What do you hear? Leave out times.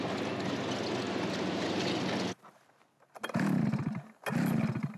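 Snowmobile engine running steadily for most of the stretch.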